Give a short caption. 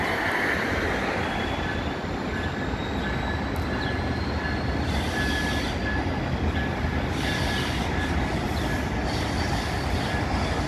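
Brightline passenger train pulling out of the station and running away, a steady low rumble of wheels on rail and locomotive.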